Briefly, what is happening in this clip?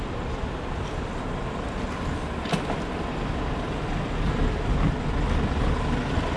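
Downtown street traffic heard from a bicycle: a steady low rumble of passing cars.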